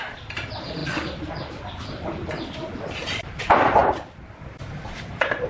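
Bricklaying with a steel trowel: short scrapes and clinks of the trowel on mortar and brick, a longer scrape about three and a half seconds in as mortar is spread onto the end of a brick, then a few sharp taps near the end as the trowel handle knocks the brick into place.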